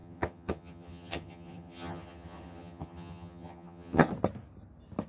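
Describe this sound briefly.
Cardboard knife boxes being picked up, shuffled and set down on a glass tabletop: scattered light taps and rubs.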